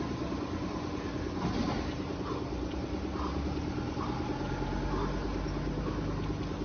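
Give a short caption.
A steady low engine drone, running throughout.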